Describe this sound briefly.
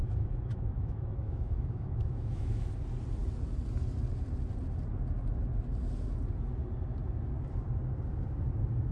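Steady low road and engine rumble inside a moving car's cabin.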